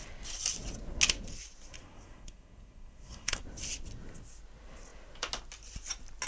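Crafting with double-sided adhesive tape and cardstock: scattered rustles as a tape strip is handled and pressed onto the card, with light taps and clicks as a plastic set square and the tape roll are set down.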